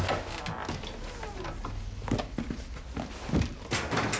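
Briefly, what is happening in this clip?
Rummaging through cupboards and shelves: a string of knocks and bumps from things being handled and shifted.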